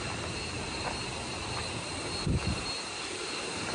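Steady rushing outdoor noise with a brief low thump about two and a half seconds in.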